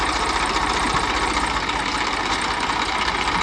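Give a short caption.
Eicher 380 tractor's diesel engine running steadily, with an even, fast pulsing beat.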